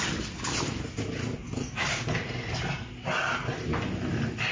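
A Boston Terrier and a French Bulldog play-fighting, making short, rough dog sounds about a second apart. The loudest comes about three seconds in.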